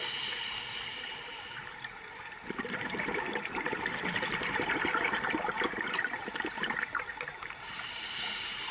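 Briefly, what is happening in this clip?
Scuba regulator breathing underwater.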